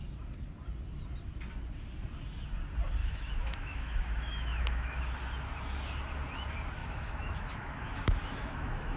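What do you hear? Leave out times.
Outdoor ambience of small birds chirping over a low wind rumble and a faint steady high tone.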